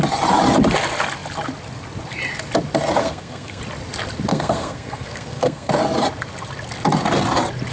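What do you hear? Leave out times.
Paddle strokes from a double-bladed paddle beside a canoe.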